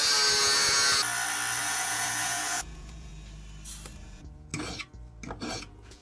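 A power tool cutting thin steel saw-blade plate with a loud high whine and hiss, which stops about two and a half seconds in. Near the end comes a hand file rasping a few strokes across the edge of the small steel disc clamped in a vise.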